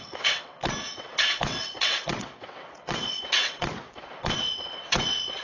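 Taurus GX4 9mm micro-compact pistol fired rapidly, about a dozen shots roughly two a second, some followed by the high ring of steel plates being hit and knocked down.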